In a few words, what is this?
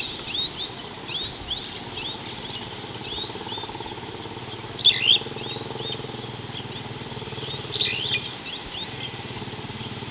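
bird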